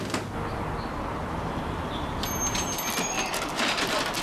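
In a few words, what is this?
bird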